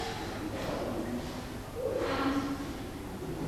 The ladies living at the Waldheim, Bad Salzuflen, having dinner. The staircase making the soundscape oddly shifting.